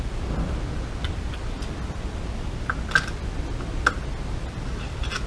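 Scattered light metallic clicks and taps from a hand tool on a rifle's action screws as they are snugged down, with two sharper clicks about three and four seconds in, over a low steady hum.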